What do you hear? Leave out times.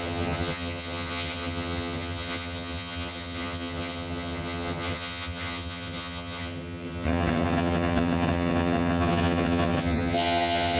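MIG welding on a steel pin spacer: a steady crackling hiss from the welding arc, broken by short pauses between runs.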